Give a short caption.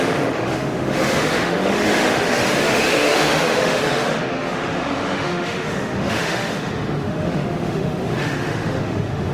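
Flat-track racing motorcycles running hard on a dirt oval, several engines at once, their revs rising and falling as the bikes power through the turns and down the straights.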